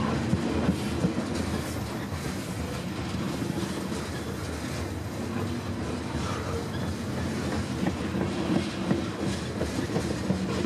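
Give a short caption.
Grain train's covered hopper cars rolling past at trackside: steel wheels click over the rail joints in a steady clickety-clack over a continuous rumble.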